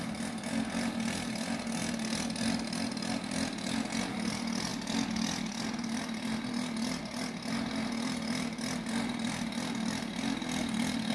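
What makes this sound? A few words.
engine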